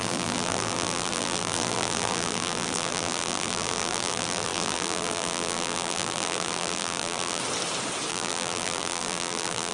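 Heavy rain pouring down, a steady hiss of falling water that holds even throughout.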